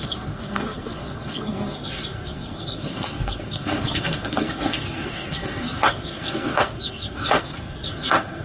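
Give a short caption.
Knife blade striking a wooden cutting board while cutting tuber pieces.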